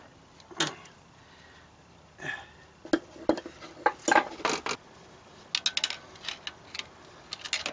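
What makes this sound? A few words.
hand tools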